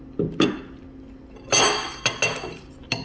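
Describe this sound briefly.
Biting and chewing an onigiri rice ball wrapped in crisp nori seaweed: separate crunches at irregular intervals, a few of them louder.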